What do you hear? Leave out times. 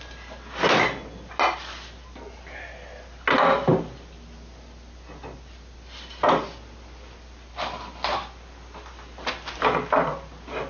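Metal clanking and knocking, irregular and spread throughout, as a small engine and metal parts are handled and fitted onto a snowmobile tunnel.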